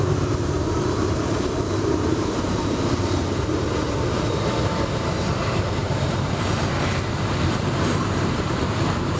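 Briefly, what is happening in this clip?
Loaded coal train rolling past.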